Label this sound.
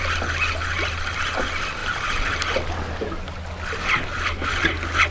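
fishing reel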